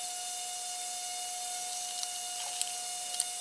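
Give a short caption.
Scattered sharp clicks and taps of small metal pen-kit parts being handled and set into a pen press, over a steady faint hum.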